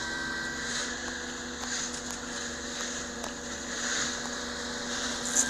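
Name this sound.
engine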